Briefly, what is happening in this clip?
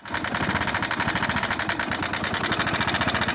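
Hero HF Deluxe's single-cylinder engine idling with a fast, even clatter from a slack timing chain. The cam chain tensioner was leaking and could not keep the chain tight.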